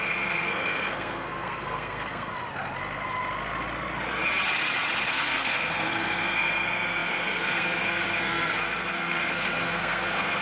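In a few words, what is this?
tractor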